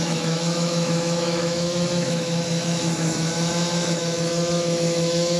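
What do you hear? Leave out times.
Two-stroke engine of an Echo SRM-266T string trimmer with a newly replaced carburettor, held at high speed.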